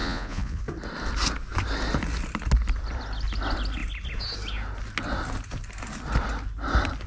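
Rustling and scuffing from a rider shifting on a rocky forest trail while handling his glove and shoe, with scattered small knocks over a steady low rumble. A short run of faint high chirps comes about two and a half seconds in.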